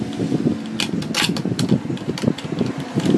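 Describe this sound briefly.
Irregular light clicks and taps as a screwdriver and small connectors are handled on an LCD TV's metal chassis.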